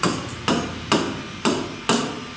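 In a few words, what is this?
knocking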